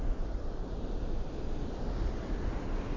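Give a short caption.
Ocean surf breaking and washing up the beach in a steady rush, with wind buffeting the microphone in a low rumble.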